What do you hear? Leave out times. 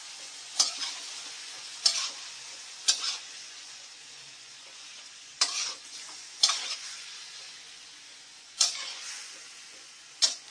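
Diced pork and pork liver frying in a metal wok with a steady sizzle.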